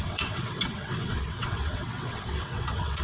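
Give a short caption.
Close-up eating sounds of grilled chicken and rice eaten by hand: chewing and mouth noises with a few short sharp clicks.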